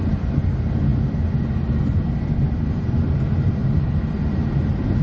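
A vehicle's engine and tyres make a steady low rumble, heard from inside the cab while it drives over sand.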